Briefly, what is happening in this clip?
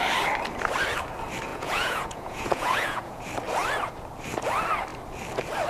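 Magnet-fishing rope drawn in strokes over a metal bridge railing.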